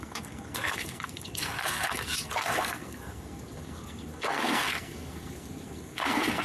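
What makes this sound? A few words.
water splashing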